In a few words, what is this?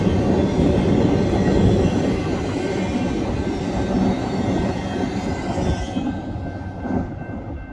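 freight train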